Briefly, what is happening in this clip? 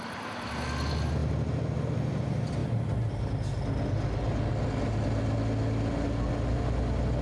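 Scania truck's diesel engine and road noise, a steady low rumble that changes abruptly several times.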